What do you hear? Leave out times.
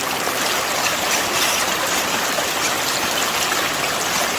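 Creek water running steadily over rocks in a shallow riffle, a constant rushing and trickling.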